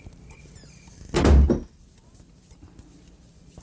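Crickets chirping faintly in the first second, then a door shut with a single heavy thud about one and a half seconds in.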